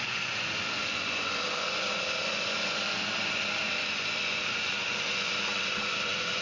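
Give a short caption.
Motorcycle engine running at track speed, its revs rising and falling with throttle and gear changes through the corners, over a steady rush of wind noise.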